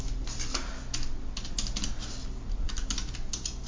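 Scientific calculator keys being pressed in a run of short clicks while a subtraction is entered.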